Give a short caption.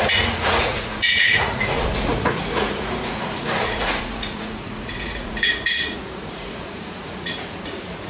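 Glass pan lid and its knob and screw hardware clinking and knocking while the knob is fitted and screwed onto the lid. Several sharp, ringing clinks stand out from quieter handling noise.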